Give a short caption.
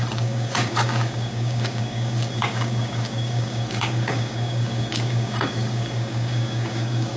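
Knife tapping and clicking against a plate while cutting through a toasted grilled cheese sandwich.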